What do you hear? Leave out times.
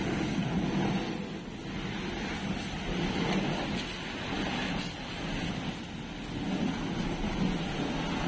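High-pressure water jet from a pressure-washer hose spraying onto the steel bucket and arm of a JCB backhoe loader and the wet concrete. It makes a steady hiss that swells and dips as the jet moves over the machine.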